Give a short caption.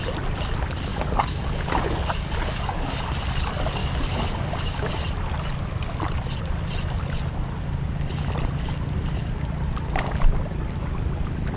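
Steady wind on the microphone and sea washing at the shore, with scattered clicks and knocks from a spinning reel being cast and wound.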